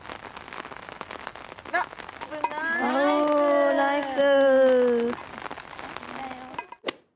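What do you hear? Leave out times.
Rain falling: an even hiss full of small drop ticks.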